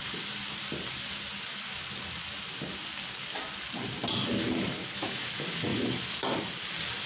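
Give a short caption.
Squid and chicken pieces with shallots and garlic sizzling as they are stir-fried in a wok, with a steady hiss throughout.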